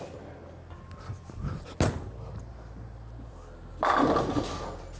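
Bowling alley sounds: one sharp bang about two seconds in, then about four seconds in a clattering burst lasting about a second, like pins being struck. A low steady machinery hum runs beneath.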